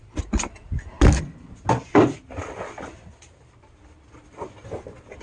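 Several sharp knocks and clunks of household objects being picked up and set down, with a bag rustling, the loudest knocks close together in the first half.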